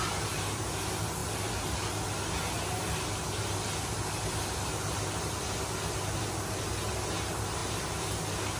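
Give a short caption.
Steady hum and hiss of a paint spray booth: fans running while a compressed-air spray gun sprays a gloss coat of white paint onto a motorbike body panel. The low hum and the hiss stay even throughout.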